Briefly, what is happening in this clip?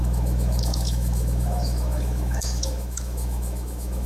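Colored pencil scratching on coloring-book paper in brief, scattered strokes, over a steady low hum.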